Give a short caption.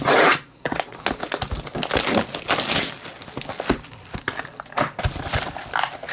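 Trading card pack wrappers torn open and crinkled.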